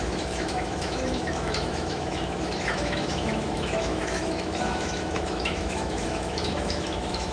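Steady trickle and drip of water from an electric pet drinking fountain, over a low steady hum.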